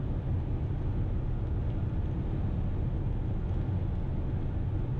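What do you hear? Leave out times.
Western Star tipper truck's diesel engine droning steadily at highway cruise under a full load, heard from inside the cab together with road noise.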